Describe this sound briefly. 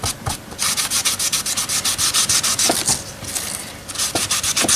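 A cloth rubbing walnut leather dye into a strip of undyed leather in quick circular strokes.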